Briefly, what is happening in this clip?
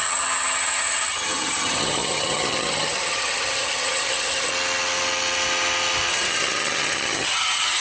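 Corded hammer drill with a long masonry bit boring into brick, run slowly so the soft brick does not break out.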